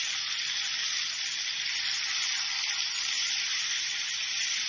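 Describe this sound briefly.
Shredded vegetables sizzling in a hot wok just after vinegar is splashed in, with a spatula stirring them.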